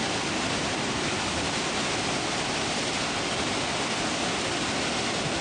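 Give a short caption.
Ocean surf breaking against jagged lava rocks: a continuous rushing wash of waves and foaming water that swells and eases only slightly.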